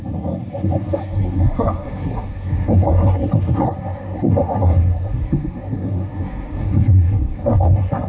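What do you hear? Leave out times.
Water sloshing and slapping irregularly against the hull of an outrigger sailing canoe under way, over a steady low rumble of wind on the microphone.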